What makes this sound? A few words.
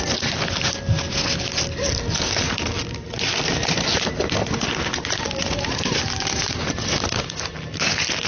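crumpling material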